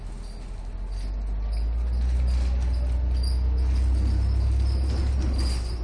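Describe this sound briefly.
Van Hool AG280 articulated bus heard from inside its rear section while under way.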